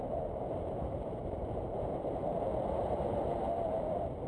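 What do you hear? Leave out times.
Wind rushing over the camera's microphone during a tandem paraglider flight.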